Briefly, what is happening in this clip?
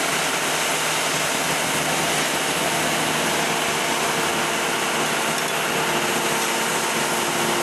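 Boat travel lift running as it carries a boat in its slings.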